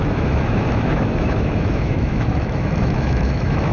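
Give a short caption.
Roller coaster heard from on board: a loud, steady rush of wind buffeting the microphone together with the train running on the track.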